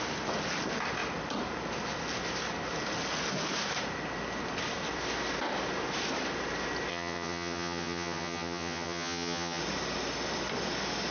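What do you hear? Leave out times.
Water running from a tap into a large aluminium stockpot.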